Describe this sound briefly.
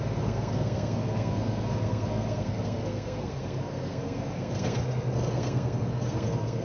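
Volvo B9TL double-decker bus's six-cylinder diesel engine and drivetrain running under way, heard inside the upper deck.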